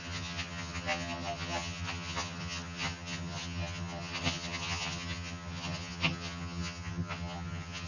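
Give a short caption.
Dry grass and brush burning in a spreading field fire.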